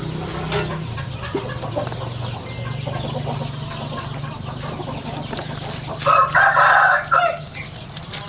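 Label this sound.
rooster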